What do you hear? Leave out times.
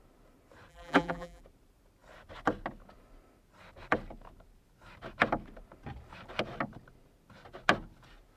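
Kitchen knife slicing mushrooms on a small cutting board.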